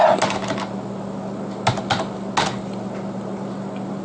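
A loud breath out at the start, then a few scattered keystrokes on a computer keyboard, the last and loudest about two and a half seconds in, over a faint steady hum.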